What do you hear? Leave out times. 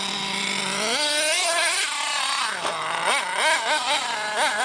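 HPI Savage X 4.6 nitro RC monster truck's small 4.6 cc two-stroke glow engine revving up and down as it is driven. Its high-pitched whine rises and falls again and again, with several sharp climbs in pitch.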